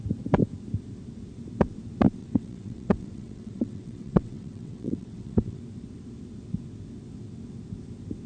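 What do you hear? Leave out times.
Korotkoff sounds heard through a stethoscope as a blood-pressure cuff deflates.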